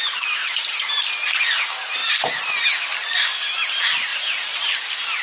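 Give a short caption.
Small birds chirping and calling, many short chirps overlapping throughout, with a few lower warbling calls and an occasional soft click.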